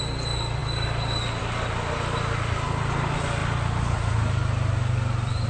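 Steady outdoor background: a constant low hum with insects chirring in a thin high steady tone that fades out in the middle and returns near the end.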